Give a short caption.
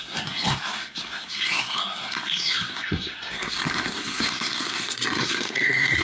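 Wrapping paper crinkling and rustling as a dog noses and tugs at a wrapped present.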